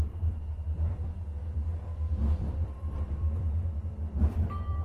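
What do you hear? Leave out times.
Stadler Citylink Class 399 tram-train heard from inside the passenger saloon while running: a steady low rumble with occasional knocks from the wheels and running gear.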